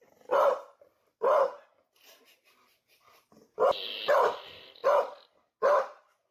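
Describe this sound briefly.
Pit bull barking at a toy fart gun: about nine short, sharp barks at irregular spacing.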